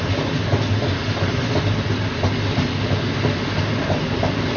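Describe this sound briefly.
Passenger train's wheels running over rail joints and points.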